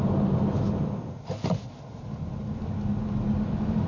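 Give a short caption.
Cabin noise of an Opel Astra e-Tourer electric car on winter tyres, heard from inside: a steady low road and tyre rumble.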